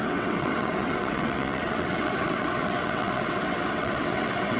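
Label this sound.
burning candy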